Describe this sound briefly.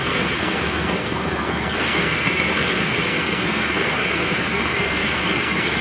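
Combine harvester running while its unloading auger pours threshed paddy into a steel tractor trolley.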